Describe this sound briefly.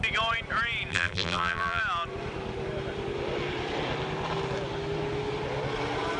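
Engines of a field of four-cylinder mini stock race cars running together as the cars roll past at pace speed, a steady dense engine drone.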